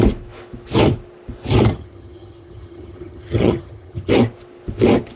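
A Scandinavian-grind carving knife being honed on a strop block: six short scraping strokes of the blade drawn across the strop, in two runs of three with a pause between them, as the knife is stroked equally on each side of the edge.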